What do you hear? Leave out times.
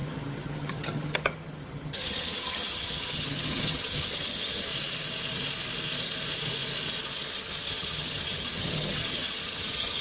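Kitchen tap running steadily into a stainless steel sink, the water splashing over a small part held under it on a wire rack for rinsing.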